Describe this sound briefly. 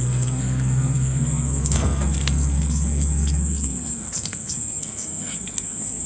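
Cats eating rice off a metal plate: scattered small clicks and ticks of chewing and of food and mouths against the plate.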